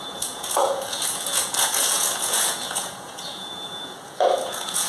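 A plastic packet of chocolate drink powder crinkling as it is handled and poured into a plastic measuring cup. There is a knock just under a second in and a sharper knock near the end as the cup is set down on the stone counter.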